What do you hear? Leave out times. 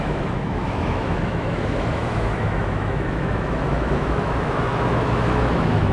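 Street traffic: a steady hum of motor-vehicle engines and tyres.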